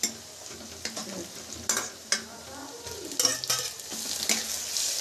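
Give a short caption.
Onions frying and sizzling in a kadai while a steel ladle stirs them.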